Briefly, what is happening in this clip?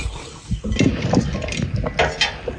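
Garlic cloves dropped by hand into large glass jars packed with dill and herbs.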